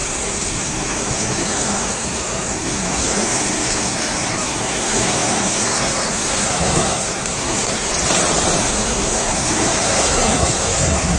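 Small waves washing steadily against the shore, with wind blowing across the microphone.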